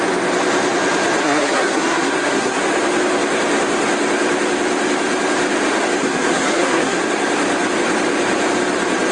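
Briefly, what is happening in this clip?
Gato-class submarine diesel engine running steadily, a loud, even drone that does not change.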